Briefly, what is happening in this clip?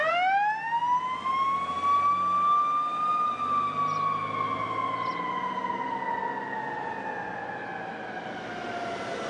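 Fire-rescue truck siren: a quick burst of about four loud rising yelps.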